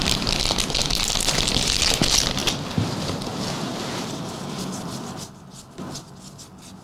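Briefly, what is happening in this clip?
A foil trading-card booster pack being torn open and its wrapper crinkled.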